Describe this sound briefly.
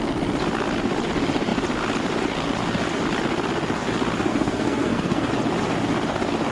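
Mil Mi-17 helicopter's twin turboshaft engines and main rotor running steadily, a loud, unbroken turbine and rotor noise.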